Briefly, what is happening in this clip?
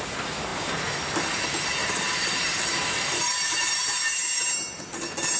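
Freight train of CSX covered hopper grain cars rolling past at close range: a steady rumble and clatter of steel wheels on the rails. High-pitched wheel squeal comes and goes.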